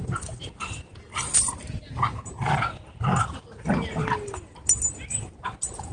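Dogs at rough play over a rope tug toy: short growls in bursts, with scuffling and rustling throughout.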